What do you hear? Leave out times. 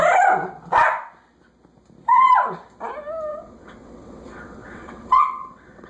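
Pomeranian yapping in repeated high-pitched bouts, some yaps sliding up and down in pitch like whines: demand barking to be let outside.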